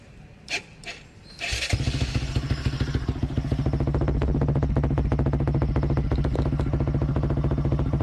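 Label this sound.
motorcycle engine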